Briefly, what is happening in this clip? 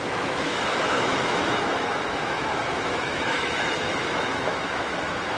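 Loaded container wagons of a freight train rolling past: a steady sound of steel wheels running on the rails.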